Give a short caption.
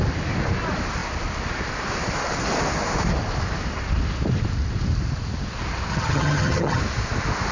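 Surf breaking and washing over a rocky shore, with wind buffeting the microphone throughout.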